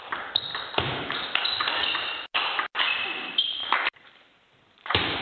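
Table tennis rally: the ball clicking off the paddles and the table in quick succession, with shoes squeaking on the sports-hall floor.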